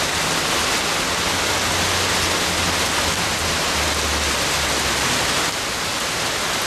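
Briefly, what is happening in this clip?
Heavy rain pouring down in a dense, steady hiss.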